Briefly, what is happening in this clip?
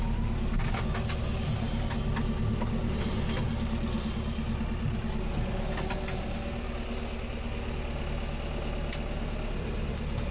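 Tractor engine running steadily with a low drone, heard from inside the cab while it pulls a boom sprayer across the field. Four sharp knocks stand out over it.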